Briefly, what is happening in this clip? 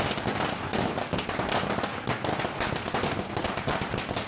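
A long string of firecrackers going off, a dense and continuous rapid crackle of pops. It is loud throughout.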